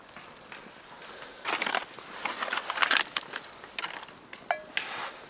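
Cooking gear being handled: irregular bursts of scraping and rustling, with a short metallic clink about three-quarters of the way through.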